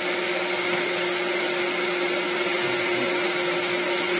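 Kitchen exhaust fan running: a steady hum over a constant airy hiss.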